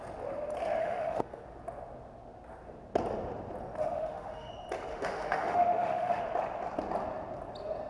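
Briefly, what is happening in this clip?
Table tennis ball clicking off rackets and the table in rallies, the hits sharp and irregularly spaced, over background chatter from spectators.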